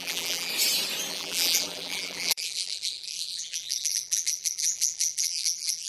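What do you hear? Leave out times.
A flock of Fischer's lovebirds chirping and chattering, many high calls overlapping.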